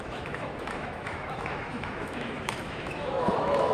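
A table tennis ball struck back and forth in a rally: irregular sharp ticks of the celluloid-plastic ball on bats and table, over a murmur of spectator voices in a large hall. Near the end the voices grow louder.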